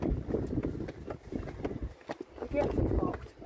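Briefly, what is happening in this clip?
Footsteps on stone steps and the hard breathing of someone climbing them, with indistinct voices.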